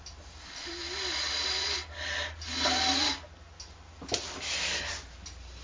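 Soft rubbing and handling noises in short spells as a hand touches and handles a canvas, with one light knock about four seconds in.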